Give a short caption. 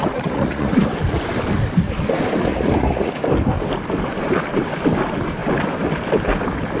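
Sea water splashing and churning close to the microphone as a swimmer kicks through the surf with fins, many short splashes over a steady wash, with wind buffeting the microphone.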